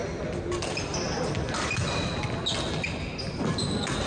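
Badminton rackets striking the shuttlecock in a doubles rally: sharp hits, the loudest about two seconds in and again shortly before the end, with court shoes squeaking on the gym floor between them.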